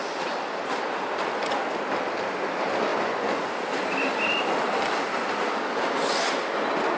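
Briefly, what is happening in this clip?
City road traffic passing below: the steady noise of buses and cars.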